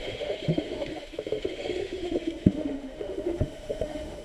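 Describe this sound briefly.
Muffled gurgling and sloshing of seawater moving around an action camera held underwater, with a few sharp knocks.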